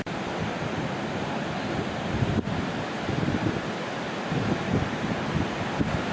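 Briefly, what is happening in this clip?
Steady rush of breaking surf with wind buffeting the microphone in low gusts.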